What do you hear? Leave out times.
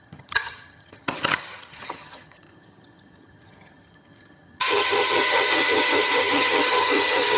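Sharp metal clicks and taps as a bit and clear base plate are fitted to a compact trim router and tightened with a wrench.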